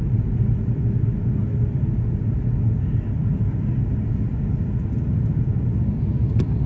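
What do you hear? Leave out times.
Airliner cabin noise during the descent to landing: a steady low rumble of jet engines and airflow heard from a window seat.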